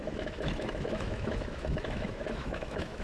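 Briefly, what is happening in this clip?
Mountain bike riding downhill on a rough trail: continuous crunch and rattle of tyres over stones and gravel, with dense clicking from the bike's frame and chain over a low rumble.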